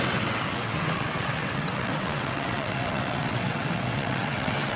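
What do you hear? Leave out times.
Steady road-traffic and engine noise: a continuous low rumble with hiss above it.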